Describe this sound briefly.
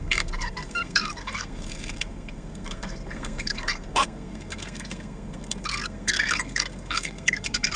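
Small aluminum aircraft rivets clinking and a plastic bag crinkling as a hand rummages through the bag of rivets, with scattered light metallic clicks and taps.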